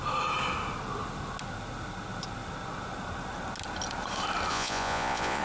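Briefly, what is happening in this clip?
Steady low rumble heard inside a car, with scattered light clicks.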